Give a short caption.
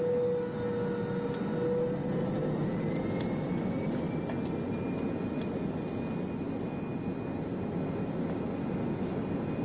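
Airbus A319's CFM56-5B turbofan engines at takeoff thrust during the takeoff roll, heard from inside the cabin over the wing.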